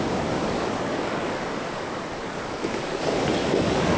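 Ocean surf breaking and washing up a sandy beach in a steady rush, swelling a little near the end.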